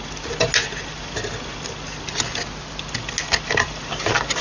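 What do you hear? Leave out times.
Hands handling a computer motherboard and its CPU cooler.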